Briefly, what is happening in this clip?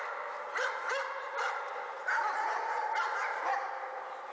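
Caucasian Shepherd Dogs barking and yelping repeatedly, several calls overlapping, each sharp onset trailing off in the echo of a large hall.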